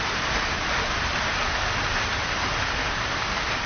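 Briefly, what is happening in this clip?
Heavy rain falling steadily on leafy foliage: an even, unbroken wash of drops with a low rumble underneath.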